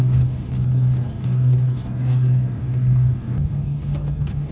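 A low, steady motor hum that pulses about once every three-quarters of a second, evening out about three and a half seconds in, with light clicks and rattles over it.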